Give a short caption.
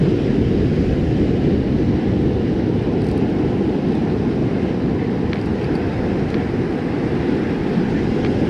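Steady wind noise on the microphone, a loud low rumble, with surf breaking on the beach underneath.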